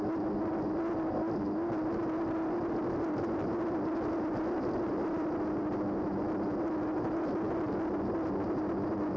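F-25 racing hydroplane's engine running steadily at racing speed, heard from inside the cockpit as a loud, even drone, with the rush of the hull over the water.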